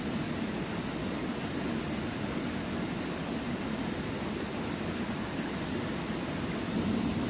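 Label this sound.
ambient noise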